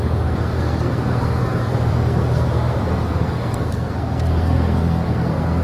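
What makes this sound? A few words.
ship engine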